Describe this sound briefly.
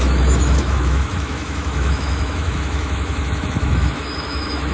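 Small crawler bulldozer's diesel engine running steadily under load as the blade pushes dirt and a small tree over a bank, its pitch rising briefly a few times.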